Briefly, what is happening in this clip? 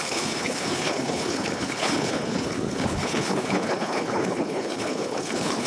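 Steady rushing noise of wind over the microphone and snowblades scraping over packed snow during a downhill run.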